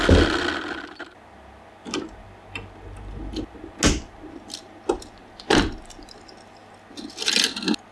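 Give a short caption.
Motorised Lego Technic treadmill running under a propeller-driven Lego car.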